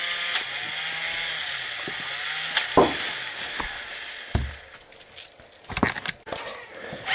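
Small electric motor of a Combat Creatures toy battle robot whirring steadily. The whir stops about four seconds in, leaving a few sharp clicks and knocks.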